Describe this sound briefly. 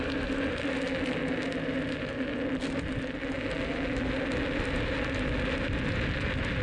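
Inmotion V10F electric unicycle rolling on coarse asphalt: a steady crackly tyre-on-road noise with a steady hum from the hub motor.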